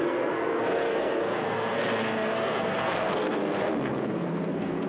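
Low-flying propeller aircraft engine droning steadily. Its pitch drops about three to four seconds in as the plane passes.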